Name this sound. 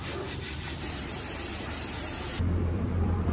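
spray gun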